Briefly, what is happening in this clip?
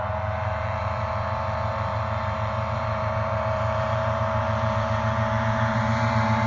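The Lightning Bug ultralight's twin small gas engines, made for large-scale RC model airplanes, running at high power as the aircraft comes across the grass field.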